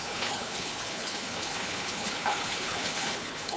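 Paneer cubes slow-frying in a little oil in a non-stick kadhai, a steady sizzle with a couple of faint clicks.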